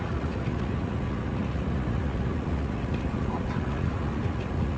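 A steady low rumble, with faint scattered clicks of Canada geese's bills picking corn out of a plastic pail.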